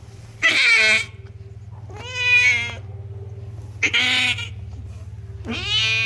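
Domestic cat in labour meowing four times in loud, drawn-out calls, the first the loudest.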